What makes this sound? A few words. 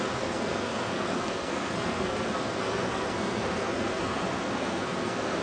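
boat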